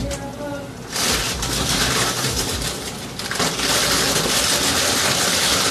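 Rustling and scraping of a bleach-powder container being opened and handled, in two long stretches of hiss-like noise.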